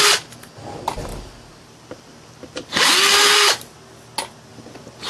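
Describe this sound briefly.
Power drill with a number 2 Phillips bit backing screws out of a turntable's bottom cover.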